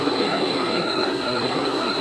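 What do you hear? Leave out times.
CNC vertical machining centre milling a part under flood coolant: the cutter and spindle run steadily with a high-pitched whine over the hiss of coolant spray.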